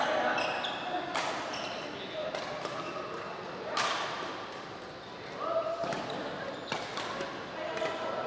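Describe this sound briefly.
Badminton doubles rally: rackets strike the shuttlecock again and again in sharp cracks that echo in a large hall, with players' voices calling in between.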